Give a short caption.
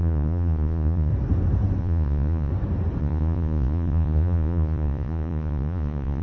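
A car being driven, heard from inside the cabin: a steady low rumble of tyre and engine noise.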